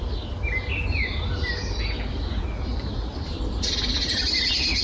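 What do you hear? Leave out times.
Small songbirds calling and twittering, many short chirps and quick up-and-down notes.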